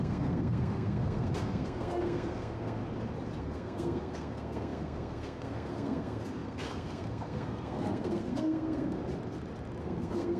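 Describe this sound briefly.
Network Rail ballast hopper wagons of a freight train rolling slowly past, their wheels rumbling over the rails with scattered sharp clicks and several brief squeaks.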